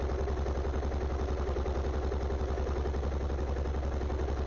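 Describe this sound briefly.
Yamaha SR400's air-cooled single-cylinder four-stroke engine running at a steady speed, its even exhaust pulses unchanged throughout with no revving.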